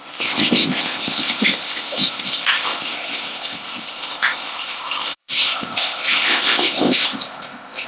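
Steady rushing of running water with scattered light clicks and knocks. It cuts off abruptly once, about five and a half seconds in, then resumes more faintly.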